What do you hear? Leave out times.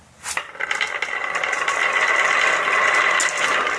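Many marbles rolling down the wavy grooves of a red wooden HABA slope, clicking and clacking against each other and the wood in a dense rattle.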